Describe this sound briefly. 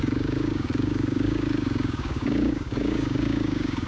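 Dirt bike engine running on a rough trail.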